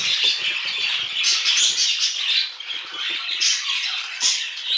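Budgerigars chattering and squawking, a steady dense stream of short high calls from several birds at once.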